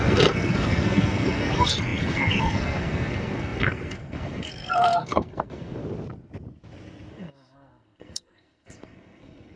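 Wind rushing over the microphone with a Honda CB Shine motorcycle's single-cylinder engine running at speed, dying away over several seconds. Near the end it is nearly quiet apart from a few sharp clicks.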